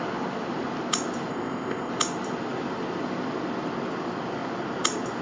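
Three short, sharp clicks as a finger taps through menus on an Android phone's touchscreen, the first about half a second in and the last near the end, over a steady background hiss.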